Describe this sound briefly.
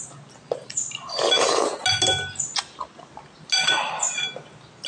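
Metal spoon and fork clinking against a glass soup bowl, the strikes ringing briefly.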